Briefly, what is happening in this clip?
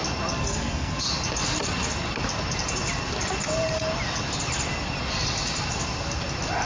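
Outdoor ambience: small birds chirping now and then over a steady hiss.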